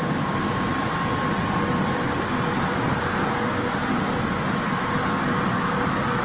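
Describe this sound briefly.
California Rohé C45 E2 rollover car wash running over a car: a loud, steady machine rush with a constant hum.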